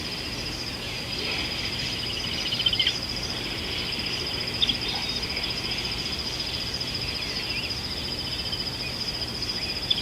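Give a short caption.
Outdoor river ambience: a steady high-pitched insect drone runs throughout, with many short bird chirps and calls scattered over it.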